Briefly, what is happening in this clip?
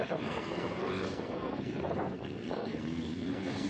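Several motocross dirt bikes' engines revving up and down as they race past, the pitch rising and falling with each throttle change.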